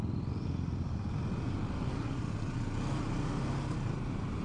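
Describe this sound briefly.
Single-cylinder engine of a BMW G310 GS motorcycle running at low speed, a steady low rumble heard from the rider's helmet.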